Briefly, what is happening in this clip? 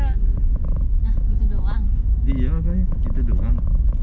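Steady low rumble of a car driving, heard from inside the cabin.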